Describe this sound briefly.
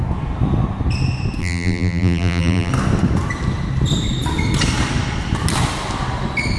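Badminton rackets striking a shuttlecock in sharp, irregular cracks through doubles rallies, with court shoes squeaking in short high chirps. A steady low rumble runs underneath.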